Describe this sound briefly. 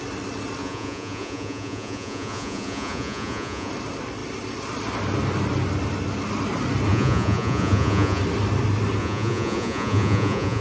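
Fire engine running its pump to supply a hose line, a steady mechanical drone, with the hiss of the hose stream spraying water onto a burning dumpster.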